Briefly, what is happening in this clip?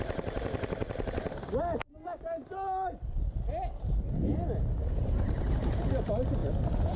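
Electric gel blaster firing on full auto.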